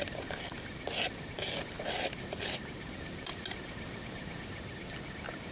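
A chorus of night insects keeps up a fast, evenly pulsing high trill, with a higher-pitched call coming and going above it. A little past halfway come two sharp clicks in quick succession.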